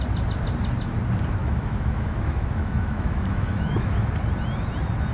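Steady low outdoor rumble of distant traffic and wind on the microphone. A brief run of fast, high ticks sounds near the start, and a few short rising high chirps come past the middle.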